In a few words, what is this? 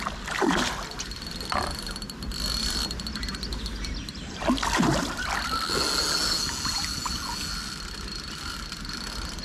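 water splash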